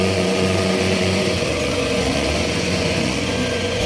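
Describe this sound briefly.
Rice combine harvester's diesel engine running steadily as the machine churns through deep, waterlogged paddy mud.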